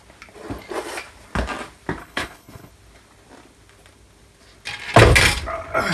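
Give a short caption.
A heavy drill-press XY table being lifted and set onto the machine's knee: scattered metal knocks and scrapes.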